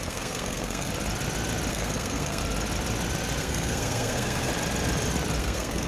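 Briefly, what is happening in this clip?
Small electric motor and gears of a homemade toy tractor whining as it pulls a loaded trailer over soil, the pitch rising and falling with the load.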